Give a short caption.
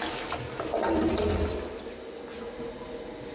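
INAX 306 toilet flushing: a sharp click.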